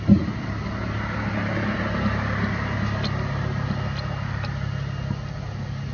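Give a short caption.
A motor vehicle engine runs with a steady low drone.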